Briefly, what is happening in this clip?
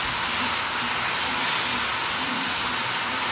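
A steady hiss throughout.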